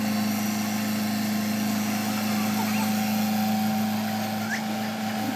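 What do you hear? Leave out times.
JCB tracked excavator's diesel engine running steadily at a constant speed, an even drone.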